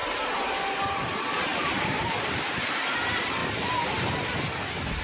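Heavy rain and strong wind of a sudden storm, heard as a steady, even noise.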